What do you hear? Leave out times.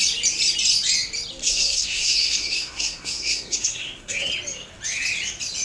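A dense, continuous chorus of many small cage birds chirping, with now and then a call sliding down in pitch.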